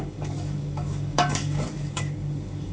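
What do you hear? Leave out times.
A few light clinks and knocks of metal on a steel plate, scattered and irregular.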